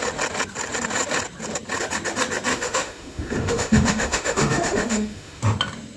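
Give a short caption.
A hand file rasping back and forth on a metal motorcycle footpeg bracket, in several runs of quick strokes with pauses between. The file is opening out a mounting hole that did not line up exactly.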